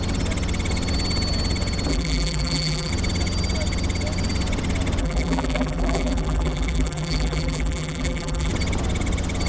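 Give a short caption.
Robinson R22 helicopter cabin noise in cruise flight: the four-cylinder Lycoming piston engine and two-bladed main rotor running steadily with a loud, deep beat.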